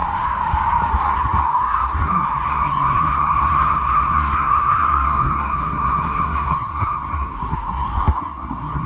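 Wind rushing over a camera mounted high on a kite's flying lines, with a steady high-pitched hum that drifts slightly up and down, the taut kite lines singing in the wind. Under it is heavy low wind buffeting on the microphone, and a few sharp knocks come about six and a half to eight and a half seconds in.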